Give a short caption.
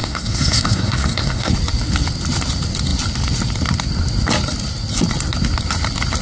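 Wood campfire crackling, with irregular sharp pops, a few of them louder, over a faint steady high-pitched tone.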